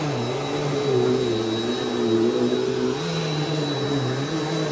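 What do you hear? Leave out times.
Bissell PowerForce Helix Turbo Rewind upright vacuum cleaner running, its motor hum with a steady high whine above it. The motor's pitch sags and recovers several times.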